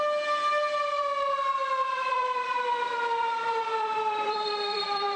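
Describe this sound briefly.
A siren sounds one long steady wail.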